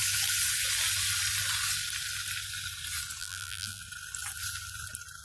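Chopped fresh tomatoes and garlic sizzling in hot oil in a nonstick frying pan, a faint hiss that fades away over the last few seconds.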